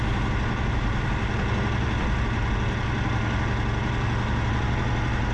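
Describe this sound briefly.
Steady low drone of a vehicle driving on the highway: engine and road noise that holds level throughout.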